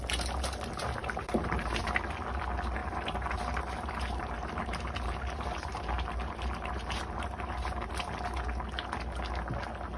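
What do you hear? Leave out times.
A pot of fish soup boiling steadily.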